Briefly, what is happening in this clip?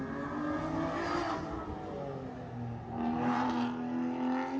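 Aston Martin sports car engine accelerating hard on the track.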